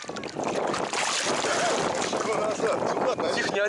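Gusty wind on the microphone over choppy water lapping close by, growing louder about a second in.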